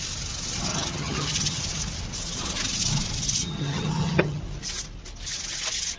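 Hands rubbing and scrubbing across the bare, rust-stained sheet-steel fuel tank of a Hero Honda CD 100 SS, a steady scratchy sound with two light knocks in the second half.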